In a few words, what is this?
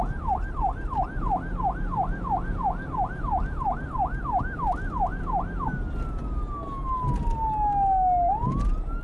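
police siren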